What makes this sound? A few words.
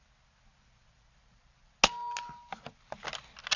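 air rifle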